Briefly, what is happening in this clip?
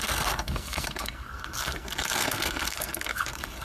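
Snack-chip bag being crinkled and handled, with irregular crackling all through.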